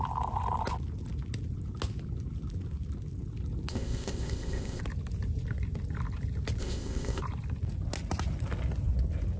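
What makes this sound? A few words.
pouring liquid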